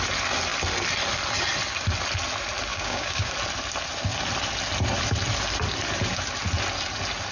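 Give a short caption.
Tomato passata frying and sizzling with sautéed onion and garlic in a nonstick pan, stirred in with a wooden spatula that scrapes the pan.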